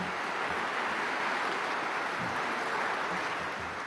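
Large audience applauding steadily in welcome, easing off slightly near the end.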